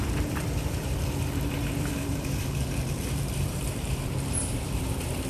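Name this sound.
cough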